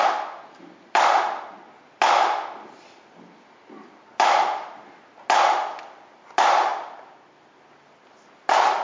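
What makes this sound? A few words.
bell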